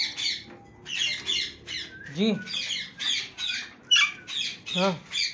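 Parrots squawking harshly in quick repeated bursts, several short screeches at a time, over and over.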